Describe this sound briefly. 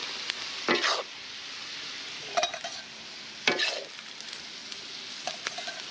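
Vermicelli and dry fruits frying in ghee, a steady sizzle, while a spatula stirs and scrapes the pan in about seven short strokes spread through.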